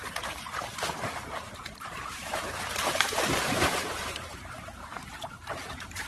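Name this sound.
water splashing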